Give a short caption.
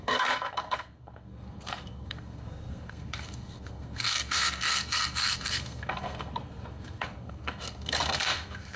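Plastic toy knife sawing through velcro-joined plastic toy food.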